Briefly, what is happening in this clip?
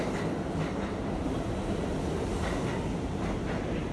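R68A subway train entering the station past the platform: a loud, steady rumble of steel wheels on rail with clicks over the rail joints and several brief high squeals.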